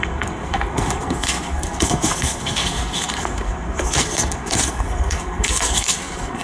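Paper dollar bills being handled: soft rustling as the notes are picked up and laid down, with a few sharp taps, the loudest a little past halfway.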